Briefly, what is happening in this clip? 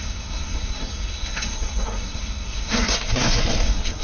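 Hens in a chicken run.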